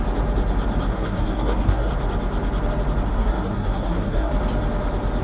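White coloured pencil scratching across hot pressed watercolour paper in quick, repeated short strokes.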